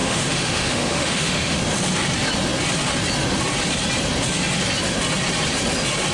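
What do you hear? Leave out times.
Freight train of open-top coal cars rolling past: a steady, loud rumble and clatter of steel wheels on the rails.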